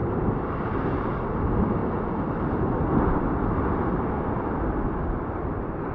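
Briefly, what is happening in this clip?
Ocean surf breaking against rock ledges below the cliffs, a steady rushing noise.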